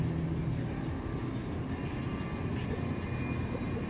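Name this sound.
subway train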